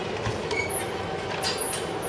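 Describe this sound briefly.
Train running through a railway station: a steady rumble of rail noise.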